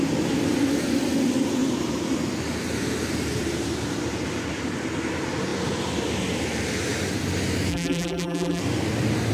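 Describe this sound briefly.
Tram running along the track: a steady rumble with a low hum that swells and eases a little.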